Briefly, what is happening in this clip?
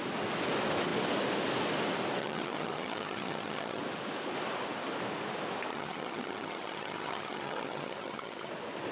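Pacific Ocean surf washing through a rock arch and over the stones of a shallow cove.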